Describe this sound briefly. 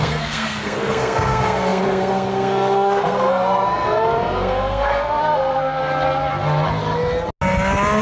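Formula One cars' turbocharged V6 hybrid engines running at speed on track, the pitch rising and falling with acceleration and gear changes.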